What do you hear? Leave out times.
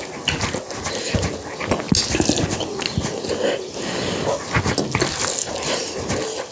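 Close-miked eating sounds of a person eating rice and chicken curry by hand: irregular chewing and mouth sounds mixed with fingers working the food on the plate.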